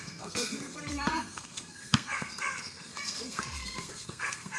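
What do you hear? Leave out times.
People's voices calling out across an open court.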